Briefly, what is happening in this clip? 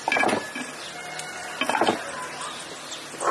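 Hands working spice-coated raw rabbit meat, with rubbing, handling noises and a few sharp knocks.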